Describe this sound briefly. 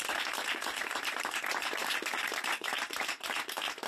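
A small group of people clapping hands in steady, sustained applause, the claps dense and overlapping with no break.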